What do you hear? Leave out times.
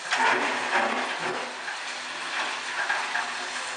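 Demolition of a steel-framed structure by a Hyundai hydraulic excavator.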